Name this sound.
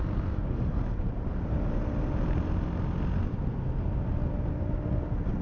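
motorcycle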